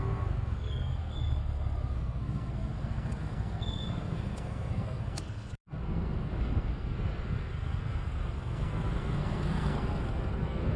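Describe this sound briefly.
Motorcycle riding along a road: a steady low rumble of engine and wind on the microphone.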